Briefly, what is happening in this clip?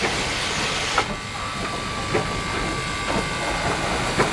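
Steam locomotive hissing steam.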